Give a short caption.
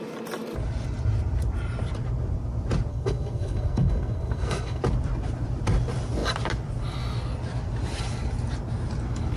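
Scattered light metallic clicks and taps of a screwdriver working against the door hardware of a Jeep Wrangler while prying out the tensioned door check strap arm.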